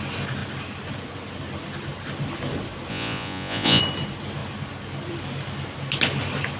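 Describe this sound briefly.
Alcohol marker in use on a colouring page: faint scratching of the nib on paper, broken by a few sharp clicks.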